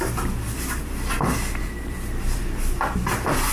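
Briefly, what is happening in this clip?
A black cat and a calico kitten wrestling on a flattened cardboard box: scattered faint scratches and scuffs of claws and bodies on the cardboard.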